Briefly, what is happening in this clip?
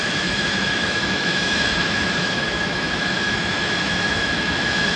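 Mitsubishi F-2 fighter's F110 turbofan engine idling on the ground after start: a steady high whine over an even rushing hum.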